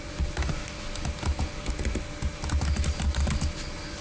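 Typing on a computer keyboard: an irregular run of key clicks that starts about half a second in and stops shortly before the end.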